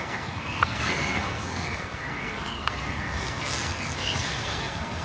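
Small birds chirping faintly in short, scattered notes over a low steady rumble.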